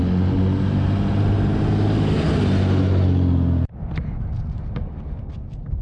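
Pickup truck driving past close by, its engine running with a steady low hum that grows louder as it passes and then cuts off abruptly about three and a half seconds in. After that, a basketball bouncing on asphalt, several sharp knocks.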